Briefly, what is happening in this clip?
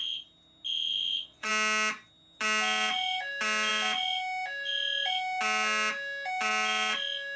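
Fire alarm horns, a Simplex mechanical horn and an Edwards (EST) Genesis horn-strobe, sounding together in alarm after a Simplex pull station is pulled.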